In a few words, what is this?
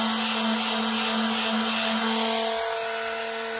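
orbital sander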